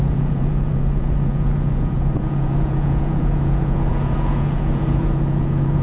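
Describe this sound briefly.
Scania G500 truck's 13-litre straight-six engine holding a steady, even drone while engine-braking down a steep grade in a fixed gear, holding a 56-tonne load back without the foot brakes.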